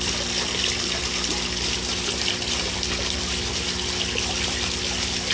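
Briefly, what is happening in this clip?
Water trickling steadily into a koi pond, with a faint low steady hum underneath.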